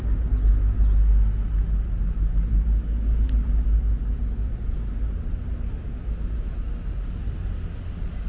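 Low, steady rumble of city traffic, with a few faint high chirps.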